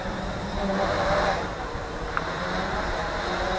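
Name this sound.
drone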